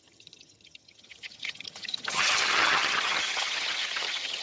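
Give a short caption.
Pieces of green banana frying in hot oil in a wok.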